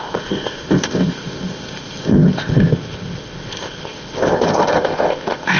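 Scattered knocks, then a short clattering rattle about four and a half seconds in, as a power steering rack with its metal lines still attached is lifted out from under a car and handled.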